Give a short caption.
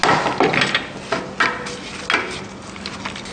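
Pneumatic impact wrench run in several short hammering bursts, its pitch falling as it spins down after some of them, with metal clanks between: the rear lower engine mount bolts and their bracket bolts are being undone.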